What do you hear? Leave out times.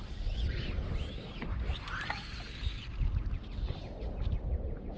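Wind buffeting the microphone on open water, a steady low rumble.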